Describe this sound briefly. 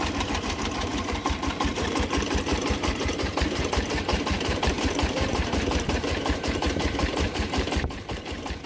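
Single-cylinder diesel engine of a công nông farm truck running steadily with a fast, even chugging.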